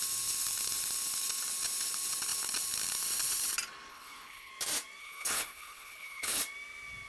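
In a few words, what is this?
welding torch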